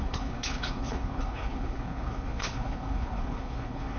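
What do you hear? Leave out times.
Scattered sharp metallic clicks and clinks from a long breaker bar and socket while torque-to-yield cylinder head bolts are turned another 90 degrees, over a steady background hum.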